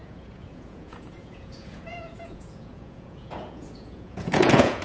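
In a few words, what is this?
cat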